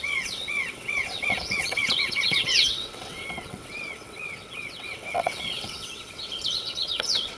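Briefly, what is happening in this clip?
Rufous-winged antshrike singing.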